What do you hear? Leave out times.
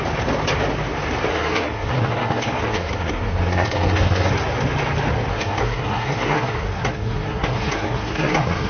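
Heavy rain and hail drumming on the roof and windshield of a Ford Ranger pickup, heard from inside the cab as a dense, steady clatter of countless small hits. A low steady hum runs underneath.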